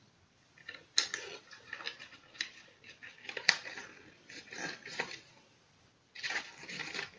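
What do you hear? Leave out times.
Paper inserts and a plastic CD case being handled.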